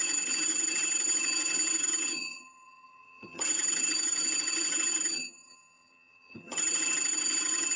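Western Electric 250W wall telephone's twin gong bells, rung by hand-cranking its magneto: three rapid rings of about two seconds each, the bells ringing on faintly between them.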